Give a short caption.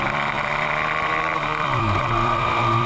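Onboard sound of a TM 450 SMX supermoto's single-cylinder four-stroke engine at racing pace, its note climbing and dropping again and again as it accelerates, shifts and brakes for corners. Heavy wind rush over the mounted camera runs under it.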